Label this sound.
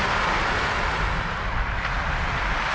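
ocean waves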